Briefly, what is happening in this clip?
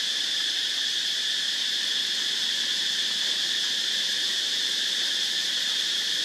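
Steady chorus of forest insects: an unbroken high buzzing drone at an even level.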